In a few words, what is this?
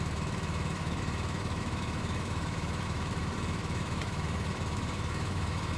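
tractor engine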